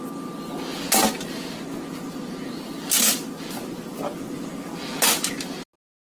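Zucchini spears set down one at a time on a foil-lined baking sheet: three sharp taps with foil crinkle about two seconds apart, plus a few lighter ticks, over a faint steady hum.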